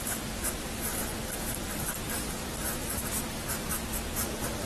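Felt-tip marker writing a signature on brown paper, with faint, short scratchy strokes.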